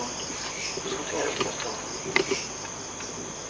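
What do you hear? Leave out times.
Crickets chirping in a steady high trill, with a few light clicks and knocks from objects being handled.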